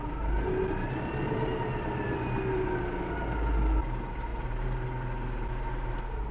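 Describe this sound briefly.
Tractor engine running, heard from inside the cab with a deep, steady drone.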